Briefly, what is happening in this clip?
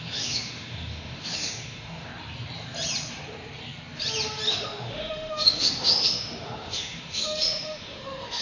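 Purple-throated sunbird (kolibri ninja) calling.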